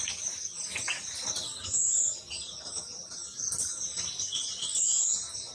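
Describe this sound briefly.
Outdoor wildlife ambience: a steady high insect drone.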